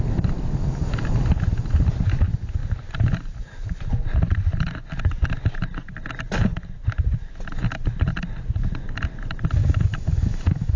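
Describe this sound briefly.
Wind buffeting a helmet-mounted camera's microphone during a fast mountain-bike descent. Rattles and knocks come from the full-suspension bike and its tyres running over rough dirt.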